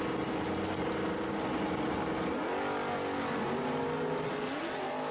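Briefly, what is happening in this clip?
Fox-body Ford Mustang drag car's engine running at a steady loud note.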